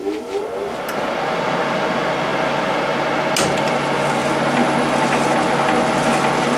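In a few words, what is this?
lathe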